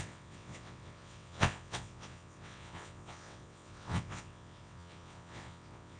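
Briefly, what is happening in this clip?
Cat teaser wands being pawed and batted by a cat.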